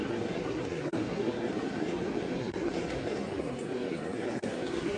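Textile mill power looms running together, a loud, dense and continuous mechanical clatter.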